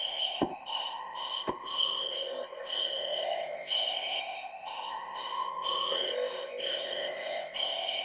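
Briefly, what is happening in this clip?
Fire alarm system in alarm after a pull station activation.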